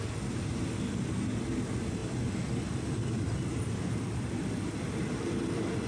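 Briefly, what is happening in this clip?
Steady low rumble of a passenger train in motion, heard from on board.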